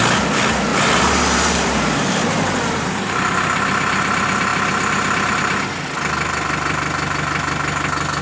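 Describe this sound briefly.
Sonalika DI 750 tractor's diesel engine revved and held at different speeds.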